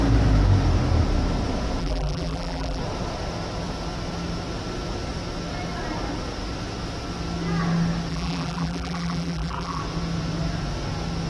"Round noon with plane, howling dog and bells in the time of COVID19" Soundscape
Chapter CXXVIII of Ascolto il tuo cuore, città. I listen to your heart, city
Thursday, August 27th, 2020. Fixed position on an internal terrace at San Salvario district Turin five months and seventeen days after the first soundwalk (March 10th) during the night of closure by the law of all the public places due to the epidemic of COVID19.
Start at 11:49 a.m. end at 00:11 p.m. duration of recording 30'00''
27 August, 11:49